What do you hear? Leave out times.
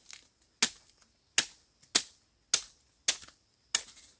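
Sharp snaps, knocks and rustling as bamboo shoots are handled in the undergrowth and loaded into a woven basket.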